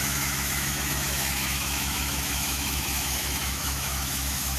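Two Mahindra 575 DI tractors' diesel engines running steadily under load, pulling 7-foot rotavators that churn the soil, with a loud even rushing noise over the engines' low drone.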